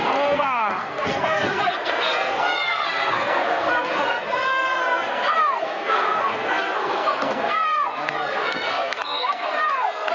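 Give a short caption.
Basketball game sounds in a gym: a basketball bouncing on the hardwood court among many overlapping voices of players and spectators, with a few sharp thuds.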